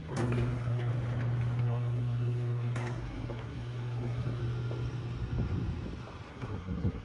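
Electric garage door opener running as a sectional garage door rolls up: a steady motor hum that stops about four and a half seconds in, followed by irregular knocking from the door.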